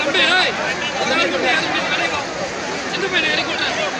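Several people's voices talking and calling out over one another, some of them high-pitched, over a steady background hiss.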